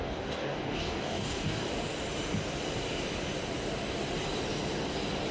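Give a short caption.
R142 subway train running at speed through the tunnel, heard from inside the car: a steady, loud rumble of wheels and track.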